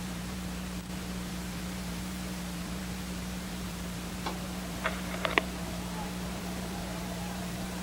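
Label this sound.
tape hiss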